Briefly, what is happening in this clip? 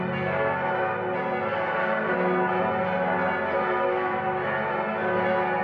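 Eight large church bells of St. Ottilien Archabbey, tuned F♯, A, C♯, E, F♯, G♯, A and B, ringing together in full peal. Their strikes overlap into a dense, steady wash of bell tones. The ringing is the call to the conventual Mass on a high feast.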